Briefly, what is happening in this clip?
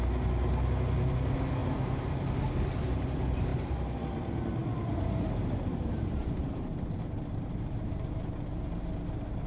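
Scania OmniCity single-deck bus driving, heard from the rear seats inside the saloon: a steady engine and road rumble, with the engine note sliding up and down a few times.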